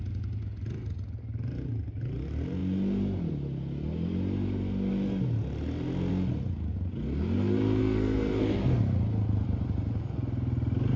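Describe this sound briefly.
2020 Tracker Off Road 300 ATV's single-cylinder four-stroke engine running under way, revs rising and falling with the throttle.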